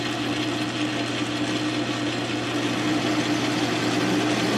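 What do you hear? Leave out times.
South Bend 13-inch metal lathe running, its spindle turning the part in the four-jaw chuck while a twist drill in the tailstock chuck bores into it.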